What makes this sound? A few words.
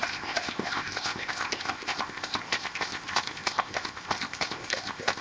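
dog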